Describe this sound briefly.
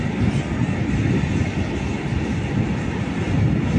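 Freight train of covered hopper wagons rolling past at close range: a steady rumble of wheels on the rails, with brief high wheel squeals now and then.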